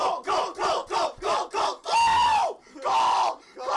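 Several voices chanting one short word over and over, about four times a second, then breaking into three longer drawn-out yells.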